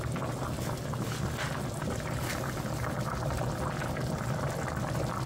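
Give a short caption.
Pan of snapper steaming on the stove, its cooking liquid bubbling steadily with many small pops, over a low steady hum.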